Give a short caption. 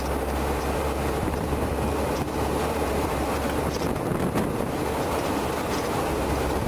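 Loud, steady road rumble with rattling and knocking from the trailer's drawbar and hitch, picked up by a microphone under the loaded trailer. A low drone from the towing BMW 525e E28's straight-six swells and fades a few times as it pulls the load.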